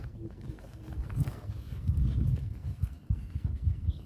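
Footsteps of several people walking on grass and dirt, with a low wind rumble on the microphone.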